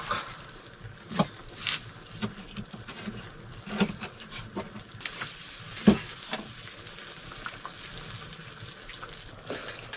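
Light, irregular knocks and clicks of a knife and small items handled on a cutting board on a wooden table, with a sharper knock about five and a half seconds in.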